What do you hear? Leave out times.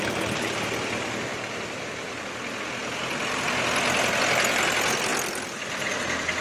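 Several vintage farm tractors driving past one after another, their engines running with a knocking chug. The sound swells and fades as each tractor passes close by.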